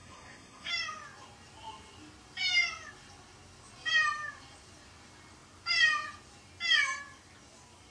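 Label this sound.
cat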